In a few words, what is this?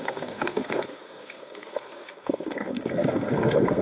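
water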